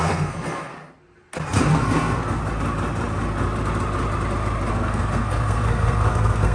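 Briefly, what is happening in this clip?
Polaris Indy VR1 850 snowmobile's 850 two-stroke twin starting through its stock exhaust.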